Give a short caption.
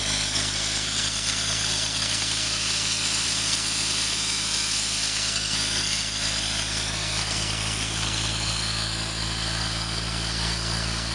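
Three-cylinder diesel engine of a trailer-mounted air compressor running steadily at idle, with a steady hiss over the low engine note.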